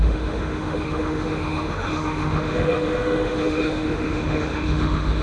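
Diesel engine of a Kato SR-250 25-tonne rough-terrain crane idling steadily.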